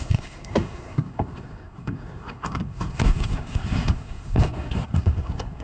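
Seat belt drawn across and buckled in a car's cabin: a run of separate sharp clicks and light knocks, the loudest a little after three seconds and about four and a half seconds in.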